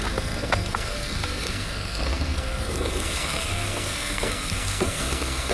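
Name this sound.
frying food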